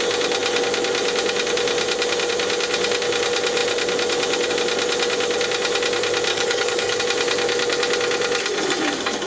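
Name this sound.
drill press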